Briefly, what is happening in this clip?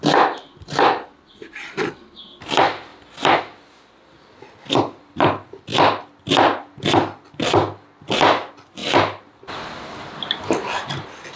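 Kitchen knife chopping raw lamb and fat on a wooden cutting board.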